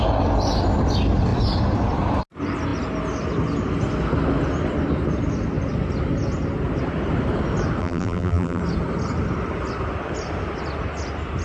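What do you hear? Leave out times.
Outdoor ambience.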